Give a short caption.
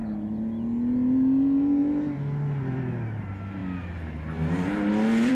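Opel Astra race car's engine revving hard, its pitch climbing and dropping over and over as it accelerates and lifts between the tyre-stack corners.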